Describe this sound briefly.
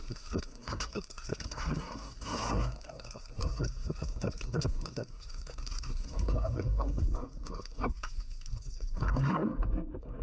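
Water sloshing and gurgling around an underwater action camera, with many irregular clicks and knocks from the camera housing and gear over a low rumble.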